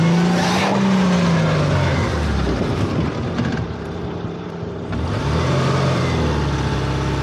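Subaru's flat-four engine revving under load as the car crawls up through deep ruts: the revs rise about half a second in, ease off in the middle, then build again and hold. The clutch is slipping, oil-soaked from a leaking rear main seal, so the engine struggles to get power to the wheels.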